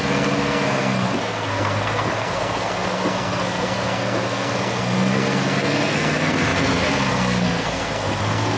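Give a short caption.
Off-road vehicle engines running and revving.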